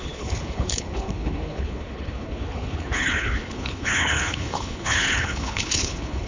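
A crow cawing three times, about a second apart, over a low steady background rumble.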